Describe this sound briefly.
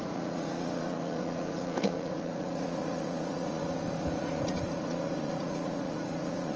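A motor running steadily with an even hum.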